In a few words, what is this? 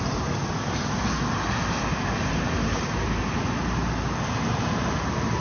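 road traffic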